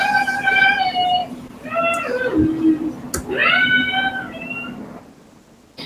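A young child's faint, high-pitched voice crying out three times, each a drawn-out call of about a second.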